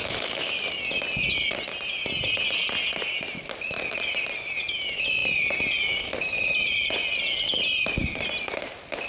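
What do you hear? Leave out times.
Aerial fireworks firing in quick succession: a continuous string of bangs, pops and crackles from shells launching and bursting, with high whistling tones over them.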